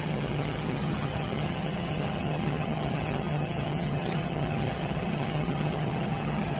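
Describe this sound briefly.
Steady low hum and hiss of kitchen background noise, holding an even level throughout.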